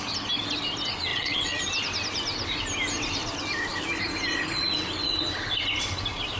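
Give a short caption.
Small birds chirping and singing throughout, with quick repeated notes and trills, over a steady low hum.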